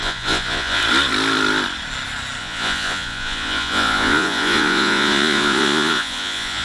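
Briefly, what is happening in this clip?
Dirt bike engine revving hard and easing off again and again as the bike is ridden around a motocross track, its pitch climbing in repeated runs and dropping back between them.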